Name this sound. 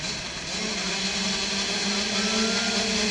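motorcycle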